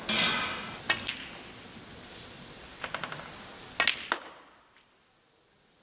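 Sharp clicks of snooker balls striking each other and the cue tip hitting the cue ball: single clicks, a quick cluster about two and a half seconds in, and two loud clicks about three and a half seconds in. A short burst of noise comes just under half a second in. The sound then drops away to near silence.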